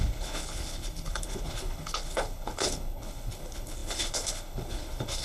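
Plastic shrink-wrap being torn and peeled off a cardboard trading-card box: irregular crinkling and rustling with a few sharp crackles, the loudest about two and a half seconds in.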